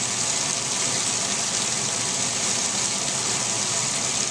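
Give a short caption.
Top-loading washing machine filling: a stream of water gushing steadily from the fill spout into the tub, splashing onto wet clothes and rising water.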